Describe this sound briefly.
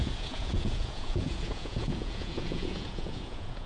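Footsteps and knocks on wooden deck boards, a few irregular thuds over a steady high hiss.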